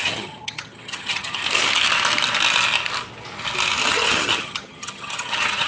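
Small electric motor and plastic gearbox of a toy radio-controlled airplane whirring with a ratcheting rattle as it drives on its wheels across a concrete floor. It runs in spurts, stopping briefly three times.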